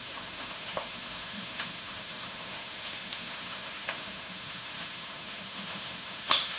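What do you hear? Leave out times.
Chunks of crappie fillet frying in a hot skillet: a quiet, steady sizzle with a few light ticks and crackles as more pieces are laid into the pan.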